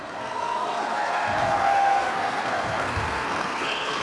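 Audience of uniformed police officers, many in white gloves, applauding; the clapping swells over the first couple of seconds and then holds steady.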